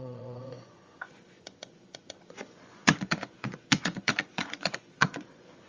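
Typing on a computer keyboard: a run of irregular, quick keystrokes starting about half a second in and growing denser in the second half, as a search is typed.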